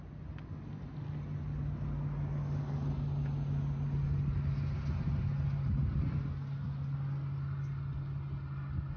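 A vehicle engine running with a steady low hum. It grows louder toward the middle and fades a little near the end, over some wind rumble.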